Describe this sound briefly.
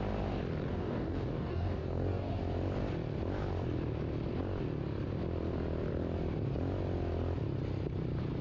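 ATV engine running under way, its revs rising and falling.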